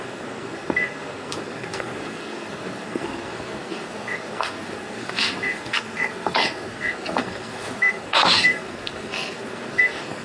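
Cordless phone handset beeping as its keypad is pressed: a dozen or so short beeps, all at one pitch, at uneven intervals. A few sharp knocks are mixed in, the loudest about eight seconds in.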